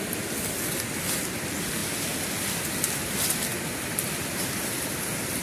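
Swollen, muddy river flowing: a steady rushing noise, with a few faint brief rustles on top.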